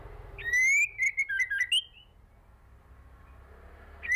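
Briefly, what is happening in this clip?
White-rumped shama singing.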